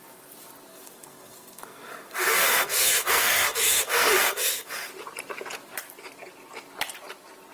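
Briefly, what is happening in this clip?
A person blowing on hot food close to the microphone.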